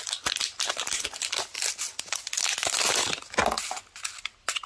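Clear plastic packets of rhinestones crinkling and crackling as they are handled, with sharp clicks throughout and a denser rustle a little past halfway, thinning out near the end.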